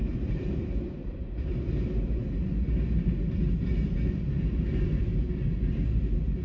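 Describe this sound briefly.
A train rolling past at close range: a steady rumble of wheels on rail.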